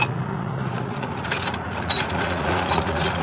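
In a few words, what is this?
ratchet wrench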